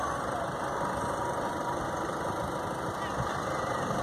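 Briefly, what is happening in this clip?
A vehicle engine idling steadily.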